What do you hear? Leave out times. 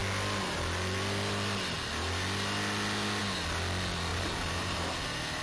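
ATV engine running as it is ridden over snow.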